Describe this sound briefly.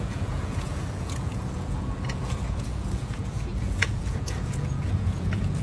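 Steady low rumble of street traffic, with a few sharp clinks of a serving utensil against plastic baskets and a bowl as cut fruit is picked out.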